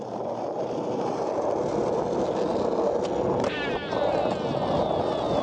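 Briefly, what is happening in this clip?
Skateboard wheels rolling on asphalt with a steady gritty rumble.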